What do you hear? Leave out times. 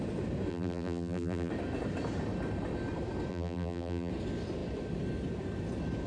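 Freight train covered hoppers and tank cars rolling past: a steady rumble of steel wheels on rail with some clatter, and a faint steady high tone over it.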